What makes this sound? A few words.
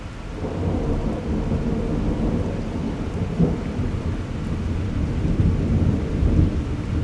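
thunder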